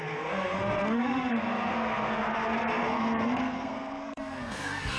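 FPV freestyle quadcopter's brushless motors (TBS Silk) whining as the throttle changes. The pitch rises about a second in, wavers, and drops near the end, over a rush of noise, as heard from the onboard camera.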